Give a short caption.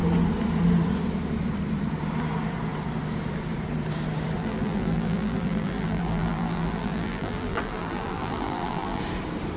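Steady low engine hum of a running motor vehicle.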